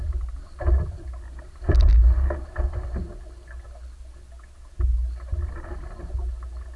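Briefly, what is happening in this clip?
Wooden wa'apa outrigger sailing canoe under way: water rushing and slapping against the hull and outrigger floats over a surging low rumble, with several sharp knocks or slaps and a faint steady hum beneath.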